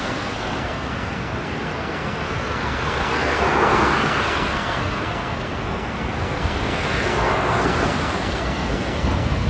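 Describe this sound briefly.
Street traffic: cars and a motor scooter go by one after another with a steady rumble.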